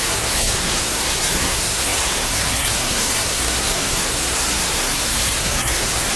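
Steady full-range hiss of static with a low hum beneath it, and no voice to be made out: the sound of a failed audio recording that carries only noise.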